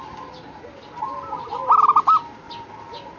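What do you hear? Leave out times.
Zebra dove (perkutut) singing.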